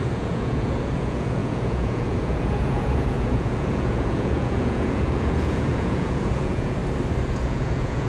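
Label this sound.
bus engine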